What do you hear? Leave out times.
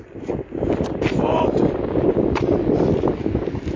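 Wind buffeting the microphone, with a few brief vocal sounds such as short words or exhalations.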